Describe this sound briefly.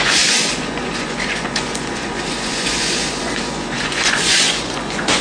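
Irregular spells of crinkling and crackling as dry citric acid is measured out into a small cup.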